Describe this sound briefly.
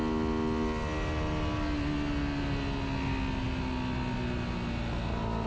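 Tuned 125cc motorbike engine with reworked intake and exhaust, heard from the rider's seat under way.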